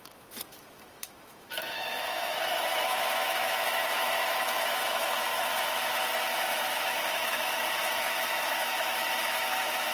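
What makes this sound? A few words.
lathe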